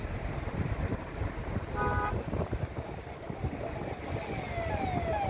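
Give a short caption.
Road traffic running steadily.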